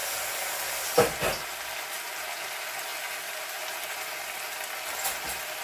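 Steady bubbling hiss of a pot of chicken stew simmering on the stove, with two loud knocks in quick succession a little over half a second in.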